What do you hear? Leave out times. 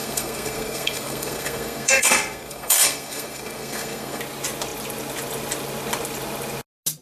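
Caramelized onions being emptied from a plastic container into a pan of simmering gravy.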